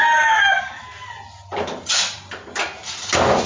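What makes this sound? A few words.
rooster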